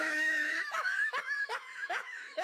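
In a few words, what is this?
laughter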